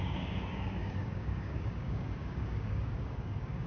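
Steady low background rumble of room noise, with a faint hiss that fades during the first second.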